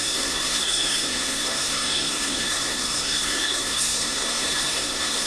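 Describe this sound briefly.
Glazing wheel running as a steel sheep-shear blade is held against it.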